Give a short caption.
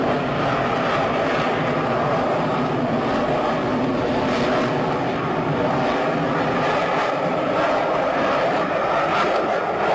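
Delta-wing fighter jet's engine noise during a flying pass: a loud, steady rush with faint steady tones in it and no let-up.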